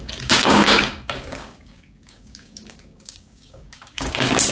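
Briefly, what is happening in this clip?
Red crunchy slime being squeezed, stretched and kneaded by hand, giving quick repeated crunching and crackling bursts.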